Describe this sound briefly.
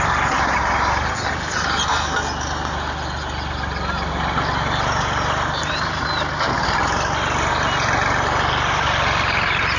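Kubota L3608 tractor's diesel engine running steadily under load as it pulls a disc plough to raise a paddy levee.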